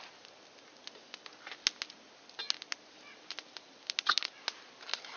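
Small wood campfire crackling with sharp, irregular pops, joined near the end by denser rustling and crunching as someone moves in the snow beside it.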